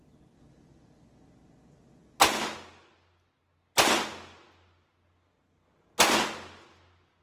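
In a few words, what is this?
pistol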